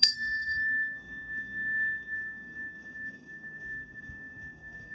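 A small metal chime or tuning fork struck once, ringing one clear high tone that fades slowly over several seconds. Its brighter overtones die away within the first second or two.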